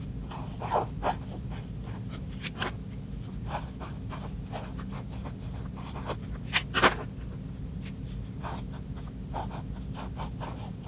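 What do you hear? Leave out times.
Glitter highlighter's felt tip scratching softly on paper in many short strokes as letters are drawn. A few sharp clicks stand out.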